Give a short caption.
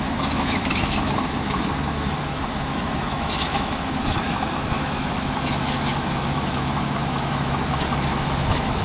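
Diesel engine of a miniature bulldozer running steadily as it works.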